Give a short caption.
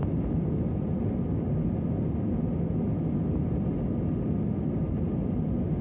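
Airbus A320 jet engines heard from inside the cabin during take-off.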